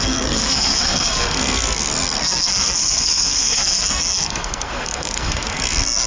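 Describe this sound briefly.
Ultralight spinning reel being cranked close by, giving a steady high-pitched whirr.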